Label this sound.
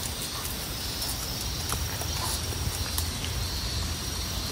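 insect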